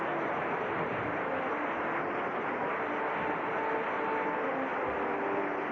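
Opera house audience making a steady, dense wash of applause and voices, with a few brief pitched calls rising out of it.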